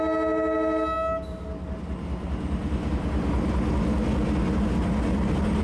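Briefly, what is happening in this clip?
Nathan K5LA five-chime air horn on a GE C40-8 freight locomotive sounding the grade-crossing signal: long, long, short, long. After the last blast the locomotives' diesel engines and wheels on the rails grow louder as they pass close by.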